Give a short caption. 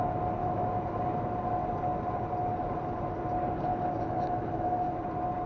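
Cab noise of a vehicle driving at highway speed.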